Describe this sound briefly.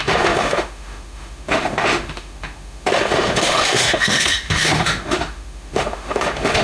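Small plastic Littlest Pet Shop figures and accessories clattering and rattling in several bursts as a container of them is dumped out and rummaged through.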